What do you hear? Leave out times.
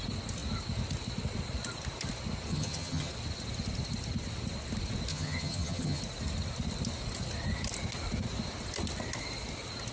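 Wood fire crackling in a steel fire pit, with scattered sharp pops.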